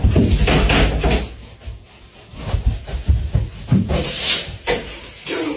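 Thumps and knocks of a person jumping up from a rolling office chair and running across a carpeted room, with the chair knocking about.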